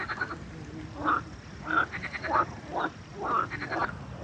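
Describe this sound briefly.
Frogs croaking in a chorus.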